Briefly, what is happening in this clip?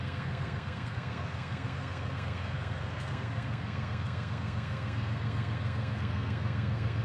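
Coal hopper cars of a BNSF freight train rolling past.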